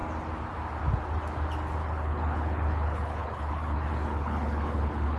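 Steady low outdoor rumble with a couple of faint, short high chirps about one and a half seconds in, from small birds at seed feeders.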